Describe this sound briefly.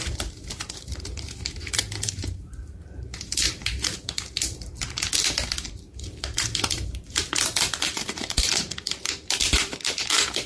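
Plastic chocolate-bar wrappers crinkling and tearing as they are handled and opened by hand.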